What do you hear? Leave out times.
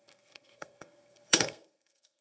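A hockey puck frozen hard in liquid nitrogen hitting a concrete floor again and again, giving sharp, glassy clinks.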